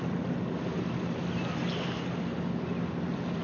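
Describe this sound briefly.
Small lake waves lapping at a stony shore, with wind on the microphone and a steady low hum running underneath.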